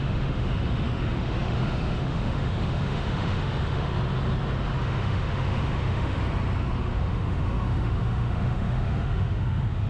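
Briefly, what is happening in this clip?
Continuous street-traffic noise heard while moving through city traffic: a steady low rumble of engines and tyres.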